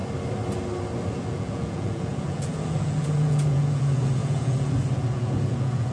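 E653 series electric train heard from inside the passenger car while running: a steady rumble carrying faint tones from its IGBT-VVVF inverter motors. A low hum swells between about two and a half and four and a half seconds in.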